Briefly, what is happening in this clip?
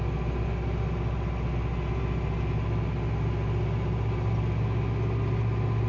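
Zetor Proxima 100 tractor's four-cylinder diesel engine running steadily under load while pulling a reversible plough, heard inside the cab.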